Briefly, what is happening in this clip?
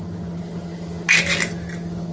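Eggshells crackling as eggs are broken by hand over a ceramic plate.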